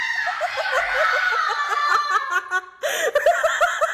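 People laughing hard in rapid, repeated 'ha-ha' bursts; the laughter dips briefly about three seconds in and starts up again.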